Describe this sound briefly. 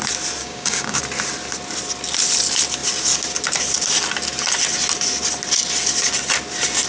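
A sheet of origami paper being folded and creased by hand: irregular crisp rustles, crackles and short ticks as the paper is bent, flattened and pressed into creases.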